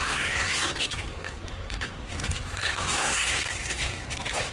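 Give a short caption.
Handling noise from a painted plastic dash trim piece being moved and turned over: light scrapes, rustling and scattered small clicks, over a steady low hum.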